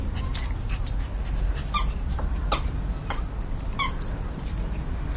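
Short, high squeaks during soft coated wheaten terrier puppy play, four of them about two-thirds of a second apart in the middle of the stretch.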